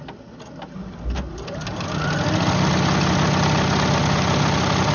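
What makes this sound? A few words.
sewing machine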